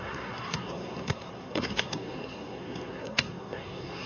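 Trading cards and torn pack wrappers handled on a table: light rustling and scattered clicks, with one sharper tap about three and a half seconds in.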